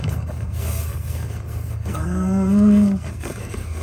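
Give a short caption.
Rustling and scraping of a fabric seat cover being pulled over a truck seat and strapped down, with scattered short clicks and a few brief muttered vocal sounds, over a low steady hum.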